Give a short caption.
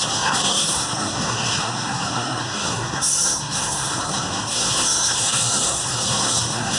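Loaded grain hopper cars of a long freight train rolling past, with steady rail noise and irregular wheel clatter.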